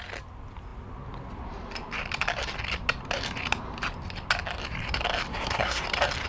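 Hand deburring tool scraping burrs off a tight-fitting part, in short irregular strokes with small clicks, to clean it up for a snug fit.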